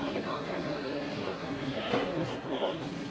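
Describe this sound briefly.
Outdoor café ambience: scattered chatter of other diners over a steady background noise from the street.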